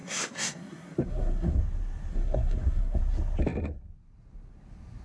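Cordless drill driving screws into wooden boards: several short quick bursts at first, then one longer, louder run of about two and a half seconds that stops.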